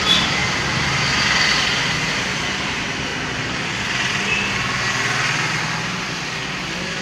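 Steady background noise, a mix of low hum and hiss, with a sharp click a little under half a second in.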